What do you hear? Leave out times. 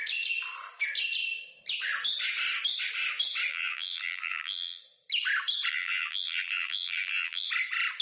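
Asian pied starling (Gracupica contra) singing.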